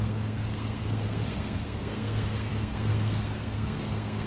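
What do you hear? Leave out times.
Boat engine running at a steady speed, a constant low hum under the rush of water and wind past the moving boat.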